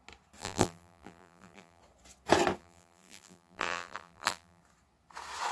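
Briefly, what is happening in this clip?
Pieces of a model diorama kit being handled: a series of short scrapes, rustles and light knocks as wall, roof and window-frame panels are lifted, slid and set down.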